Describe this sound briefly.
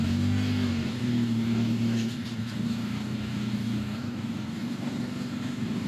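ATV engine running and being throttled on and off, its pitch rising and falling with the throttle.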